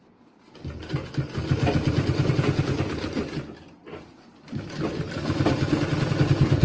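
Sewing machine stitching fabric in two runs of about three seconds each, with a short stop between them. The needle strokes come fast and even.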